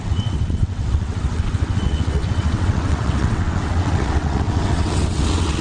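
Wind buffeting the microphone: a loud, steady, fluttering low rumble.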